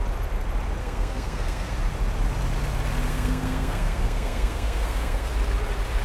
Innstraße, Innsbruck, Österreich - winter/schnee in st. nikolaus